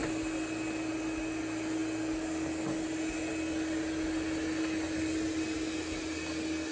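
erabros LS1 robot vacuum running steadily, its suction motor giving an even whirring hum with one constant tone.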